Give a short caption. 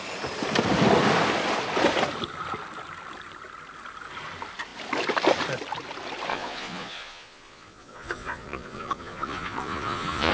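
Water sounds from a scuba diver entering the sea from a boat.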